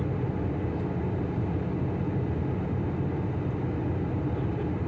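Steady cabin noise of an airliner in cruise, heard from inside the cabin: the low, even rumble of engines and airflow.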